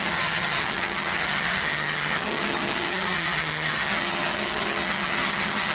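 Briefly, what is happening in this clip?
Motor and propeller of a small radio-controlled aircraft heard from its own onboard camera.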